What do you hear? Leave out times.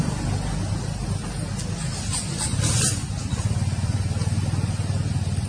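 A motor engine running steadily, a low rumble throughout.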